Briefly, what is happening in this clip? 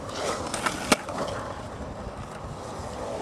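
Skateboard wheels rolling over a concrete bowl.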